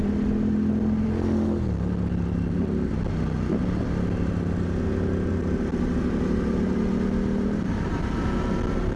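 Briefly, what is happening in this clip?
Yamaha R1's inline-four engine under way, heard from inside the rider's helmet.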